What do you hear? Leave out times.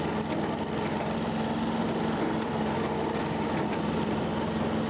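John Deere 650 compact tractor's small three-cylinder diesel running hard at open throttle, driving a bush hog rotary cutter through dense overgrowth.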